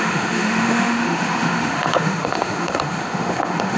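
A faint steady low hum, then a quick run of sharp clicks and taps over the last two seconds: handling noise from the recording phone being gripped and fumbled as recording ends.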